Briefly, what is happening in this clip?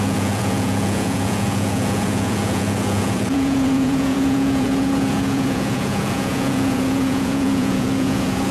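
Steady mechanical drone of running machinery, like an engine or power unit.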